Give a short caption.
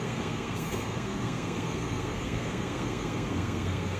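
Two-colour, three-servo-motor screen printing machine with UV drying running automatically: a steady mechanical hum.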